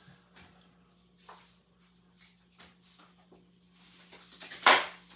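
Light taps and scrapes of a serving spoon ladling meat sauce onto a plate of spaghetti, with one louder, short noise about four and a half seconds in. A low steady hum runs underneath.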